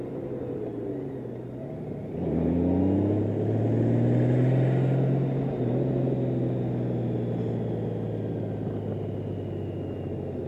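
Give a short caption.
Honda Gold Wing's flat-six engine running as the motorcycle rides through traffic, with wind and road noise.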